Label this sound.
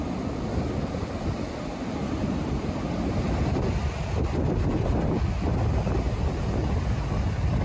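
ocean waves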